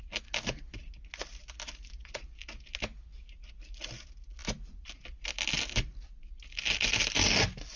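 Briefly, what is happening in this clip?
Hook-and-loop (Velcro) circles being peeled off a Velcro-covered board.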